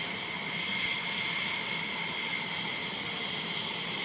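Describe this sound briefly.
F-16C Block 52 Fighting Falcon's turbofan engine whining steadily at low taxi power, with high, level whistling tones over a broad rush.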